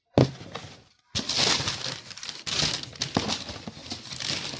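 Shoe packaging rustling and crinkling close to the microphone as it is handled. It starts suddenly about half a second in, pauses briefly near the one-second mark, then runs on unevenly.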